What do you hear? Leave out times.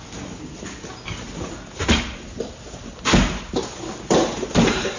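A handful of sharp slaps and thuds at irregular intervals in a gym hall, from kicks and strikes landing on foam pads and mats, mixed with children's voices.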